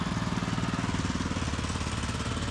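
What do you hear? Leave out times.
Motorized sugarcane juice crusher running steadily, its small engine chugging with a rapid, even pulse as cane is pressed.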